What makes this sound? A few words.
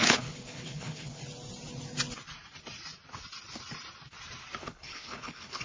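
kitchen handling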